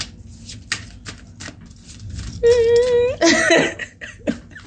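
A woman holds a single wavering vocal note for under a second, then bursts into a short laugh. Before that, faint light clicks of the tarot cards being handled.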